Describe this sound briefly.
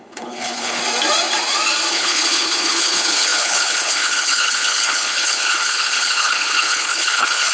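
A few knocks.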